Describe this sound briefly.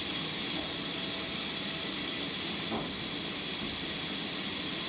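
Large horizontal band sawmill running, a steady high whine over a constant hiss.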